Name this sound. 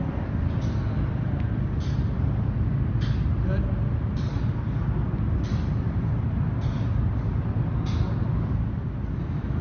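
turf scuffing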